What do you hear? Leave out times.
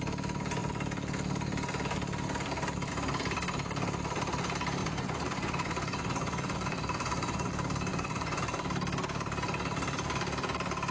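Beretta T44 drilling rig running while boring a water borehole, its engine going steadily under a fast, even pounding from the drill.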